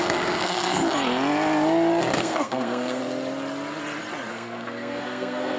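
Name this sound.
race car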